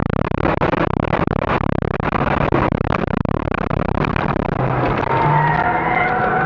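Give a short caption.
Interior noise of a VW Golf V GTI on track: rushing road and wind noise at high speed.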